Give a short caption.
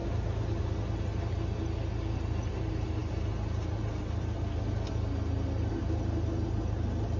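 Cessna 172's piston engine and propeller running with a steady low drone, heard from inside the cabin.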